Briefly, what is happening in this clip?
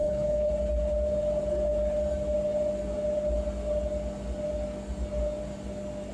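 Hotpoint Ariston Aqualtis front-loading washing machine running its wool programme with water in the drum.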